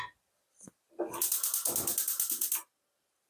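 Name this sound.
gas stove igniter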